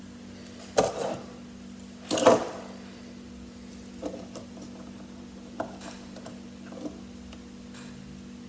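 Small Lego plastic pieces being handled and pressed together: two short rattles about a second and two seconds in, then a few faint clicks, over a steady low hum.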